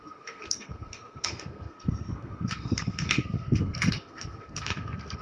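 Foil seed packet crinkling and crackling in irregular bursts as it is handled and opened, with low thumps from the hands.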